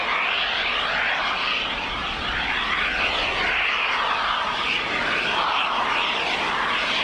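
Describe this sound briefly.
Steam locomotive 60163 Tornado, a three-cylinder A1 Pacific, working hard past at speed with an eleven-coach train.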